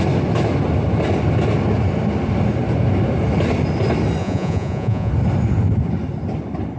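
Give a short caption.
Class 156 diesel multiple unit running steadily past.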